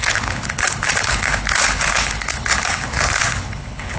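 A plastic Rubik's-type puzzle cube being turned quickly by hand: the layers snap round in quick, irregular clicks, several a second, which thin out near the end.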